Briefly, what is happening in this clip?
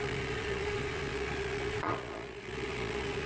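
A steady low hum.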